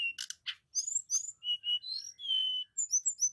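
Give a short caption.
Male hill blue flycatcher (tledekan gunung) singing.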